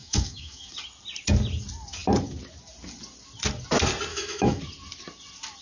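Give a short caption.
Unripe green jocotes being crushed one at a time under a stone pestle on a stone metate.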